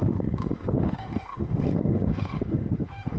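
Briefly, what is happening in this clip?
Sandhill cranes calling in flight: many rolling, rattling bugle calls, one after another and several overlapping.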